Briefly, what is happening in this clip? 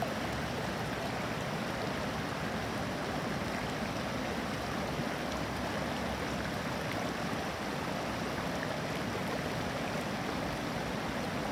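Shallow, clear stream flowing over and between stones, a steady trickling water sound.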